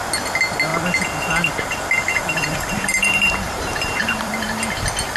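Small bells tinkling irregularly, with two faint drawn-out low calls about halfway through.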